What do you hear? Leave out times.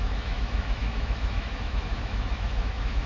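Steady low mechanical rumble with a faint hum, unbroken and even, with no distinct kitten cries standing out.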